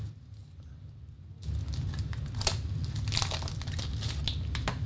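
The wrapper of a beef meat stick crinkling and tearing as it is worked open, starting about one and a half seconds in; the wrapper is hard to open.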